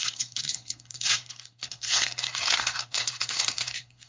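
Plastic wrapper of a Panini basketball card pack crinkling and tearing as it is ripped open and handled, in a series of crackly bursts.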